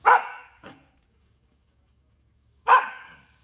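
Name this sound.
dog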